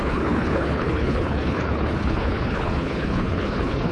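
Steady beach ambience: wind on the microphone as a low, even rumble, with a faint hiss of distant surf.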